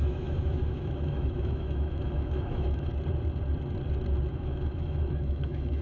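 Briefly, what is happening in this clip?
Steady low drone of riding noise from a moving two-wheeler, with a constant hum and wind on the microphone.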